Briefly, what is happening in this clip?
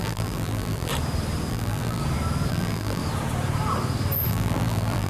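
Outdoor birdsong and insect ambience.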